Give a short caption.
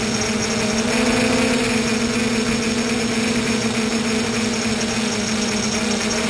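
A tricopter's three electric motors and propellers drone steadily.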